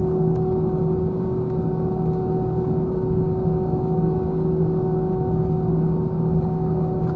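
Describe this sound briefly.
Steady drone of an Airbus A321's CFM56 jet engines heard from inside the passenger cabin, with a few constant humming tones that hold their pitch.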